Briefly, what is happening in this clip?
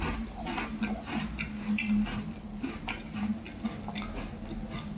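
Close-miked chewing of a sandwich cookie topped with yogurt.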